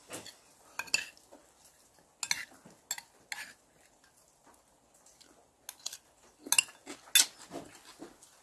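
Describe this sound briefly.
Steel spoon and fork clinking and scraping against a ceramic plate while eating, in short scattered clinks with quiet gaps between.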